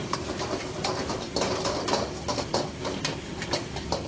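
Metal ladle knocking and scraping against a steel wok as noodles are tossed and stir-fried, in quick irregular clanks over a steady low roar.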